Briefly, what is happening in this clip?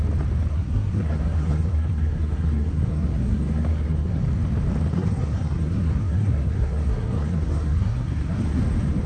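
Single-seat turbine-powered experimental helicopter in flight, heard from inside the cockpit: rotor and turbine running steadily and loudly, with a faint, steady high-pitched tone above the deep rotor noise.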